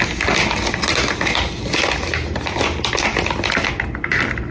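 Plastic food packaging crinkling, with irregular light clicks and taps of utensils and containers being handled during food prep.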